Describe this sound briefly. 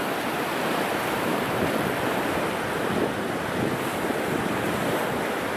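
Sea surf breaking on a rocky foreshore: a steady rushing wash of waves on rocks that swells now and then.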